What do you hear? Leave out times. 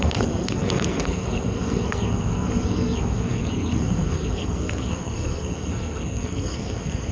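Evening insect chorus, crickets trilling in a steady high-pitched drone.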